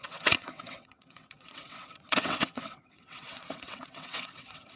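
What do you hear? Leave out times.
Plastic courier mailer bag being torn open and crinkled by hand, in irregular bursts of rustling with a few sharp, loud rips.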